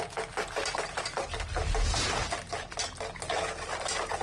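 Wire balloon whisk beating runny cake batter in a stainless steel bowl: a fast, even run of wet strokes with the wires clicking against the bowl, several a second, with a brief louder swell about two seconds in.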